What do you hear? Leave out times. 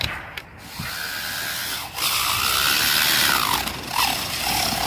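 Homemade RC 6x6 truck's electric motor and gear drive running, with a high gear whine that rises in pitch as the truck speeds up and falls as it slows, over a hiss.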